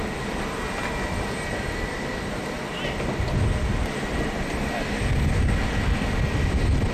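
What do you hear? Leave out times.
Aircraft and machinery running steadily on a military airfield flight line: a low rumble with a high steady whine, the mix changing abruptly at cuts. In the last part a loud, steady low hum with several higher tones over it.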